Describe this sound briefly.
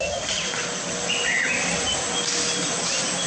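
Dry tropical forest ambience.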